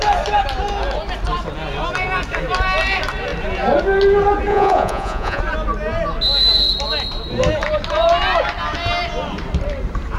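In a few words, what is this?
referee whistle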